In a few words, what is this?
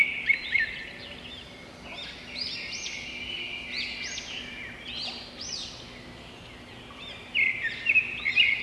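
bird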